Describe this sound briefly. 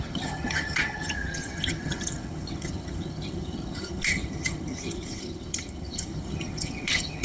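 Spoon clicking and scraping against a glass bowl while stirring yogurt into sliced pickled cucumbers. Scattered sharp clicks.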